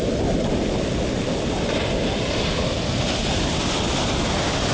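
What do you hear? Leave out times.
Ocean surf washing around the camera at water level in the shallows.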